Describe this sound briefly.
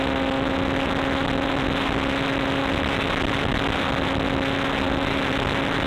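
Model airplane's motor and propeller heard from a camera on board: a loud, steady drone holding one pitch, over a heavy rush of wind noise.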